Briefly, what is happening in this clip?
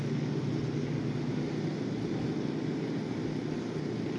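Motorcycle engine running steadily at cruising speed, with road and wind noise. A constant low drone with no gear changes or revving.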